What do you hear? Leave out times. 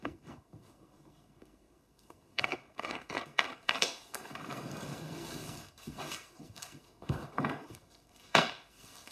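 Parts of a flat-pack baby changing table being handled and fitted.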